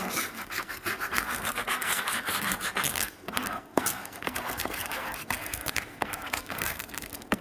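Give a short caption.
Plastic squeegee scraping repeatedly over application tape, pressing cut self-adhesive vinyl letters down onto a banner. It is a continuous rasping of quick strokes.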